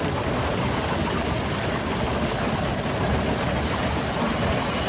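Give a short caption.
Many horses' hooves clattering together with the rumble and rattle of carriage wheels as harnessed horse teams draw carriages past, a dense steady clatter.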